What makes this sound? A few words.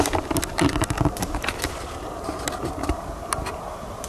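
footsteps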